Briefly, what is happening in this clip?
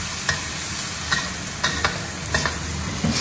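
Cabbage and meat sizzling as they are stir-fried in a stainless steel wok, with a metal spatula scraping and clicking against the pan.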